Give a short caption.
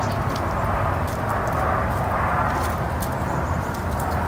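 Backyard hens clucking softly as they free-range, over a steady low outdoor rumble.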